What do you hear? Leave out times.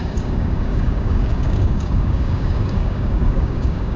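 Steady wind rumble on the microphone with water slapping against the kayak, and a few faint clicks from the hooks and net being handled.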